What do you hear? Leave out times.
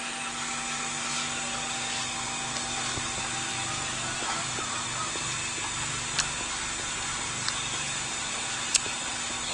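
A steady mechanical hum over an even hiss, with a few faint clicks and taps scattered through it.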